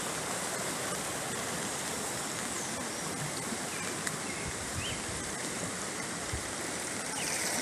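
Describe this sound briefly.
Swollen, muddy river rushing fast over its bed.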